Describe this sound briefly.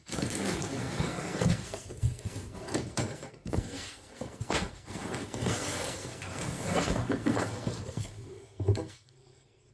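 A cardboard box being opened by hand: packing tape pulled off, flaps knocked and bent open, and crinkled kraft-paper packing rustled, with several sharp knocks and scrapes.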